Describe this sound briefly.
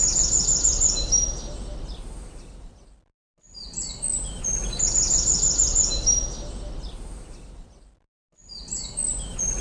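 A short birdsong recording playing on a loop.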